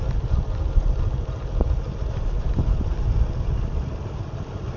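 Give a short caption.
Travelling in a moving vehicle.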